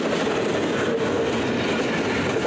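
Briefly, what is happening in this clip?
Double-stack intermodal freight train's loaded container well cars rolling past close by: a steady, loud rolling rumble of steel wheels on rail, with faint scattered clicks.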